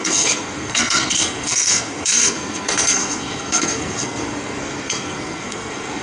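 A metal spoon scraping and clinking against a metal pot in a quick run of short strokes, then one lone tap, while chicken and potato masala is spooned onto the rice for biryani.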